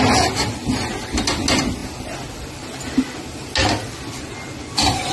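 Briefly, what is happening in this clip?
A few sharp clinks and knocks of a slotted spoon against the rim of a kadhai as fried mathri are lifted out of the hot oil and set down on paper towel.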